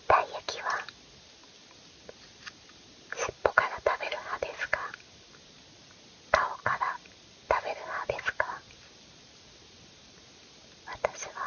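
Close-up whispered speech in short phrases, with quiet pauses between them.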